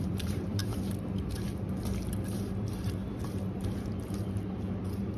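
A hand squishing raw prawns coated in chili powder and salt against a steel bowl, with many small wet clicks, over a steady low hum.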